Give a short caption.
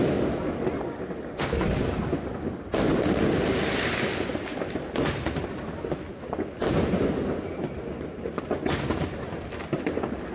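Fireworks going off all around.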